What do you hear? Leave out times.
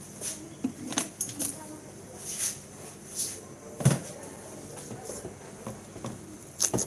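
Food packaging being handled while trays of food are packed: scattered clicks, taps and plastic rustles.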